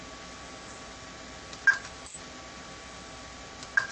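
Two sharp computer-mouse button clicks, about two seconds apart, each with a short ring. They are clicks placing curve points while tracing a shape in embroidery digitizing software.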